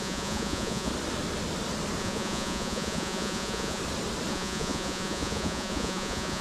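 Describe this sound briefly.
Fast river water rushing, a steady, unbroken noise that fills the gully.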